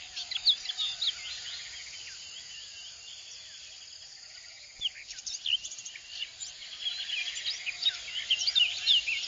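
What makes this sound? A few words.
birds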